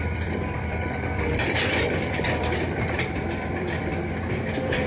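Crawler excavator travelling on its steel tracks: the diesel engine runs steadily under irregular clanking of the track chains, thickest about one and a half seconds in.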